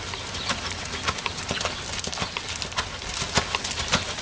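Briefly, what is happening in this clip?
Hoofbeats of a Selle Français horse trotting on sand arena footing: a run of soft, irregular clicks and thuds.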